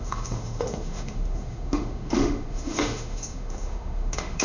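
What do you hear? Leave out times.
Electric mixer grinder with a steel jar grinding green chutney of mint, coriander and green chilli.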